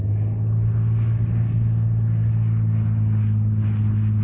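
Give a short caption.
Propeller aircraft engine droning as the plane flies past.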